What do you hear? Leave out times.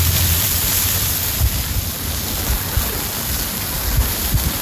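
Coarse sausages sizzling in a frying pan held over a wood fire.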